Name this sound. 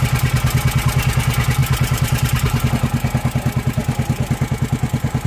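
boat engine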